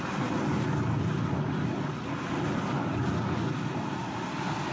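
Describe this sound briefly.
High-speed mixer running, its motor-driven shaft churning liquid in a stainless steel vessel.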